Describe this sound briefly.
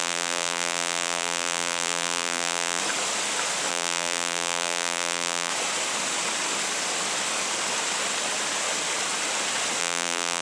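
Mountain river water spilling over a low stepped weir into a shallow rocky pool: a steady rushing splash with no breaks.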